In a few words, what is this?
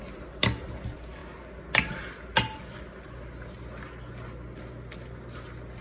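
stirring pan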